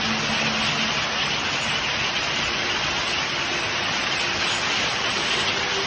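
Heavy hail and rain pelting down on a street and pavement: a dense, steady hiss with no single impacts standing out.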